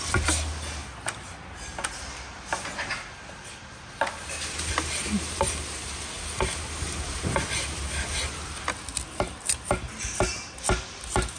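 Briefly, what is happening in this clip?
Chef's knife slicing green peppers and cherry tomatoes on a wooden cutting board, each cut ending in a knock of the blade on the board.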